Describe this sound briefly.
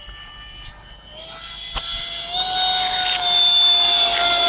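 Electric ducted fan of an RC T-45 jet model, on a 4S battery with a motor from a HobbyKing Stinger 64 mm, whining steadily as it flies past.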